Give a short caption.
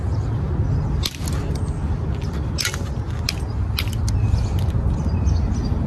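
Copper-tipped flaker working the edge of a flint-like stone blade blank.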